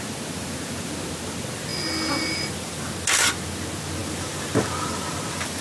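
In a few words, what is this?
camera shutter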